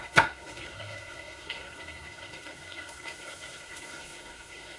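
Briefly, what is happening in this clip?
Sundubu doenjang jjigae simmering in an earthenware pot, a soft steady bubbling hiss.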